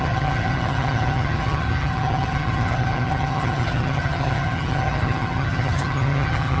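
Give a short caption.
New Holland TD85 tractor's turbocharged diesel engine running steadily under load while pulling a disc harrow, heard from inside the cab. A low, even drone carries a steady turbo whine above it.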